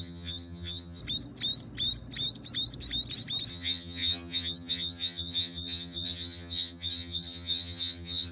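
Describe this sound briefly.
Nestling cage birds begging while a parent feeds them.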